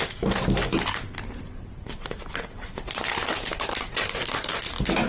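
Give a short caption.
Thin plastic packet from a candy-and-card gummy box crinkling as it is handled and torn open.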